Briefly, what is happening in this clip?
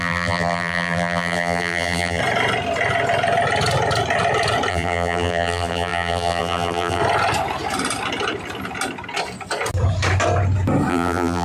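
Diesel engines of a JCB 3DX backhoe loader and a Powertrac Euro 50 tractor running, the tractor driving up with its trolley.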